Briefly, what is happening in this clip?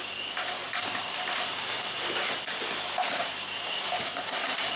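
A cat's claws scratching and snagging on a sisal-rope scratching post, heard as faint scattered clicks and rustles, with soft bumps as the post is kicked over and rolled on the carpet.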